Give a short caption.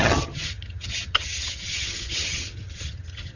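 Palms rubbing the back of a sheet of paper laid on a Gelli gel printing plate, burnishing it to lift the print.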